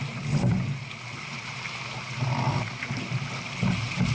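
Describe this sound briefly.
Water rushing and splashing past the hull of a J/24 keelboat running downwind at about 7 knots, with irregular low thumps throughout.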